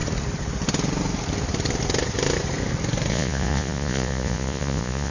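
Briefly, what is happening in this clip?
Trials motorcycle engine at low revs, picking its way up a rocky trail. The revs rise and fall with short throttle blips, and sharp knocks and rattles come from the bike over the rocks.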